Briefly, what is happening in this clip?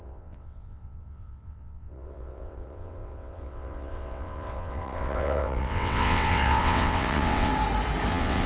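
Union Pacific freight train's diesel locomotive horn sounding two long blasts for a grade crossing.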